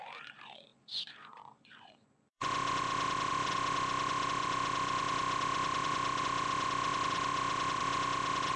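Short vocal noises for about three seconds, their pitch sliding up and down. Then, abruptly, a very loud, harsh, distorted steady beep buried in noise holds for about six and a half seconds and cuts off suddenly.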